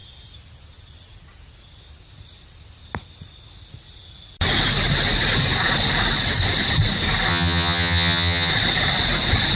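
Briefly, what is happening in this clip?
Crickets trilling steadily at a high pitch, with a rhythmic pulsing over the steady trill.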